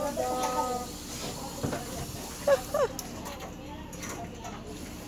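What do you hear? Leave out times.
Indistinct voices talking quietly in short stretches, with a few light clicks over a steady low hiss.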